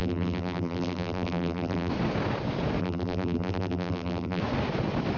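Passenger train running at speed: a steady rumble and rattle, with wind buffeting the microphone.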